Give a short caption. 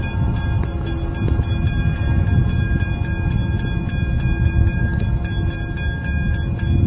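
Level-crossing warning bells ringing rapidly and steadily while the boom gates are down.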